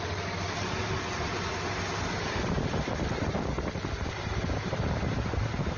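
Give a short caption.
TUG baggage tractor's spark-ignition engine idling steadily with the hood open.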